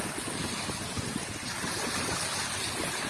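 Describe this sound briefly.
Small wind-driven river waves lapping and washing onto a muddy bank, with wind buffeting the microphone.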